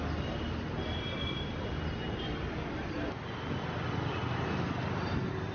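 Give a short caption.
Busy city street traffic: vehicle engines running and passing, with people's voices in the background.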